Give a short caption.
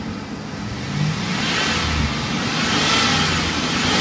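A 2003 Chevrolet Express van's 5.3-litre V8 runs steadily at idle, smooth-running by the owner's word. It is first heard muffled from inside the cab.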